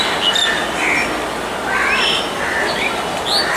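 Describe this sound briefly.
Birds chirping: many short calls, some sweeping quickly up or down in pitch, over a steady hiss of outdoor background noise.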